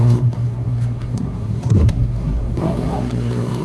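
Steady electrical hum from the sound system, with a single sharp knock about two seconds in.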